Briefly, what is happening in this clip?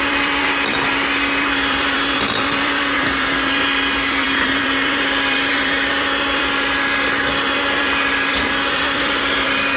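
Chefmate electric hand mixer running steadily, its beaters whirring through brownie batter in a bowl with a constant motor hum.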